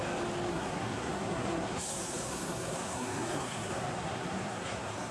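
MTR M-Train electric multiple unit standing at the platform: a steady hum with a held mid-pitched tone that fades out near the end, and a sudden high hiss of air starting about one and a half seconds in and dying away about two seconds later.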